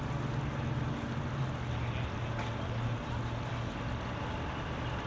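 Outboard motor on a boat grounded in mud, running with a steady low hum.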